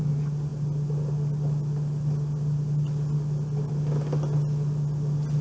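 A steady low hum, with faint rustles of a plastic mailer package being handled, about four seconds in and again near the end.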